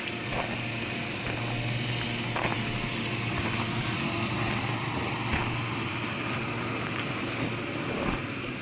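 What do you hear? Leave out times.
1/10-scale RC crawler truck driving over dirt and gravel, its electric motor and gearbox giving a steady low hum with scattered clicks of tyres on stones.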